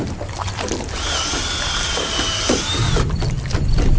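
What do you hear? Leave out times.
Water splashing and sloshing around a wading person.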